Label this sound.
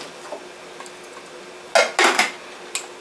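coffee grinder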